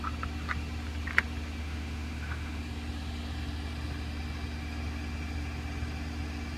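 A few light clicks as a stone cabochon is pressed into a 3D-printed plastic pendant frame, the loudest about a second in, then only a steady low background hum.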